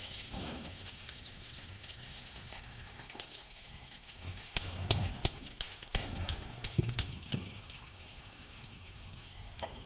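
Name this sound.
frying food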